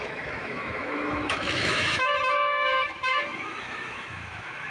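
A vehicle horn honking: one steady toot of about a second, starting about two seconds in, then a short second toot, over steady road noise.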